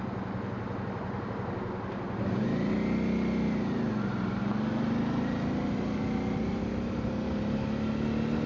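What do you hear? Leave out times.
Motorcycle riding at speed, heard from a camera on the bike: wind rushing over the microphone with the engine underneath.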